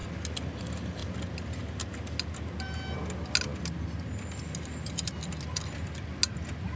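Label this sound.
hand tools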